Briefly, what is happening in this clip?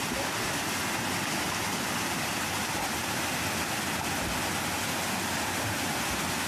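River water pouring over a low stepped weir into a pool, a steady rushing sound.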